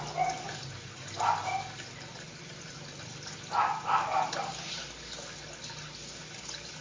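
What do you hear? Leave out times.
Aquarium filter running: a steady trickle of water over a low motor hum.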